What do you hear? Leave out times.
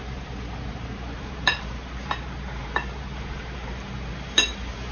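Glass mixing bowl clinking as it is knocked while flour and grated green plantain are worked together in it.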